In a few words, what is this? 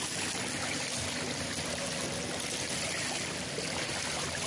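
sea waves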